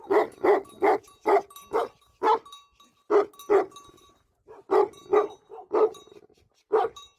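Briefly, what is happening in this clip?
Tibetan Mastiff barking.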